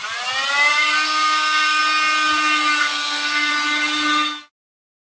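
Corded handheld power tool spinning up to a steady high whine as it trims the ends of a PVC pipe bow. It stops abruptly about four and a half seconds in and starts again near the end.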